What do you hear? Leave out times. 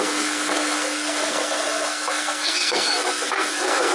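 Wooden folding chair being unfolded by hand: the slatted frame rattles and scrapes as it swings open.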